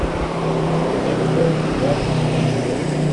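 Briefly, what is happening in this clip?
Street traffic: the engines of passing vehicles, a steady hum whose pitch shifts slowly up and down.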